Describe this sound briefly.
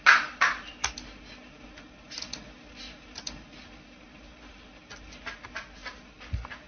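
Computer keyboard and mouse clicking.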